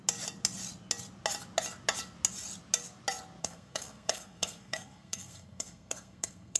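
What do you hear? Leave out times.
A spatula scraping and clicking against a metal mixing bowl as thick cake batter is scraped out into a loaf pan.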